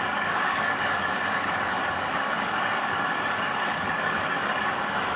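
Handheld gas torch on a yellow fuel cylinder burning with a steady, loud rushing hiss as it heats refrigerator copper tubing for brazing.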